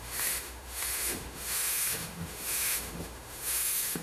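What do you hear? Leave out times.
Silencer packing wool being rolled tight and rubbed by hand, with rustling, scraping strokes as it is wrapped around the perforated core and worked into the silencer canister.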